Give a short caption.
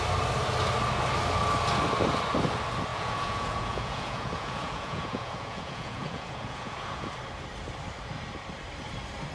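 Diesel freight locomotive passing at speed.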